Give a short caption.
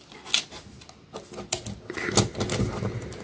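Plastic parts of a Transformers Studio Series Offroad Bumblebee figure clicking as they are unclipped and folded by hand: scattered small sharp clicks.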